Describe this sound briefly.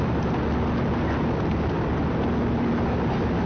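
Steady, loud cabin roar of a jet airliner in cruise flight, with a low steady engine hum under the rushing air noise.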